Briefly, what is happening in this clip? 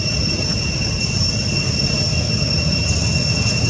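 Steady outdoor background noise: a low rumble with a constant high-pitched whine over it, unchanging throughout, with no monkey calls or distinct events.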